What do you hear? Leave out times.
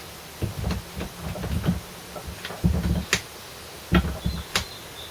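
Scattered light clicks and soft knocks of a gloved hand handling and pressing a gasket down onto a metal transfer box casing.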